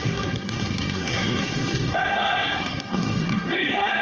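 Many basketballs being dribbled at once on a hardwood gym floor: a dense, irregular patter of bounces. Two long, steady high squeals cut through it, one about halfway in and a shorter one near the end.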